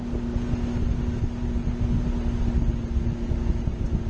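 Mercury two-stroke outboard motor running steadily with the boat underway, a constant drone over the rush of wind and water.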